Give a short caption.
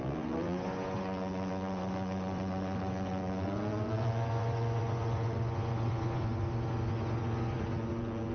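Rotax engine of an open-frame gyrocopter running steadily.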